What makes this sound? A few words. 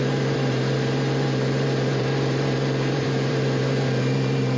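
sprayer engine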